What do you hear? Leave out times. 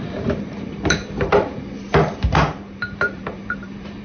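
Glass clinking and light clattering as dried chamomile flowers are spooned from a glass jar into a glass teapot: a string of separate sharp clinks.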